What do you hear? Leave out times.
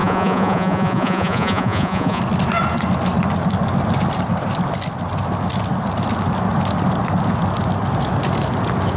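Stroller wheels rolling over a concrete sidewalk: a steady rumble with many small clicks and rattles.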